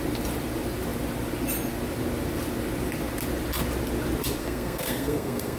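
Knife filleting a whole fish on a plastic cutting board: scattered short clicks and scrapes as the blade works along the backbone and taps the board, the sharpest about five seconds in. A steady machine hum runs underneath.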